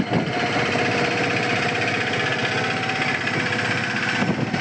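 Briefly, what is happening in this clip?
Steady motor and road noise from a moving auto-rickshaw ride, with a faint whine that holds its pitch and at times slowly rises.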